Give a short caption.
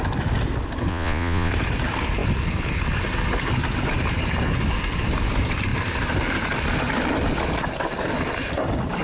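Wind rushing over the microphone of a moving camera.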